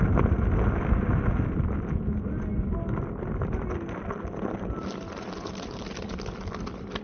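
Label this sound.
wind noise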